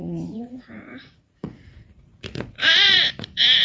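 A young child's voice giving two short, high-pitched squeals about three seconds in.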